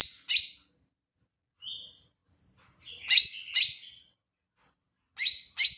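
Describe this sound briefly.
Caged green leafbird (cucak ijo) singing steadily.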